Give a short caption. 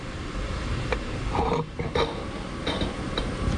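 Steady low rumble, with scattered clicks and rustles of battery-charger cables and a plug being handled.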